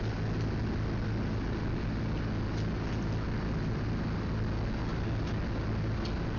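C-47 Dakota's twin Pratt & Whitney R-1830 radial engines droning steadily, heard loud from inside the cabin as a deep hum under a constant rushing noise.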